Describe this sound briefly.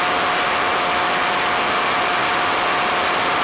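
Electric motor and pusher propeller of an Easystar foam model plane running steadily, a constant whine under a strong hiss of rushing air.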